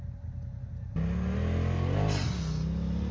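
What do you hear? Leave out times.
Off-road vehicle's engine running low.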